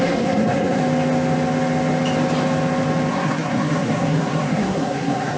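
Steady drivetrain hum and road noise inside a 2010 Scania K270 city bus cruising on a motorway, heard from the front of the cabin. Several steady tones drop in pitch and ease off a little near the end.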